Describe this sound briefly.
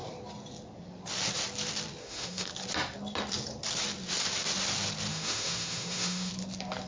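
Potting soil being scooped from a plastic sack and poured into a plastic planter box: the sack crinkles, soil lands in loose spills, and a plastic scoop scrapes the soil, with a few sharp knocks against the planter.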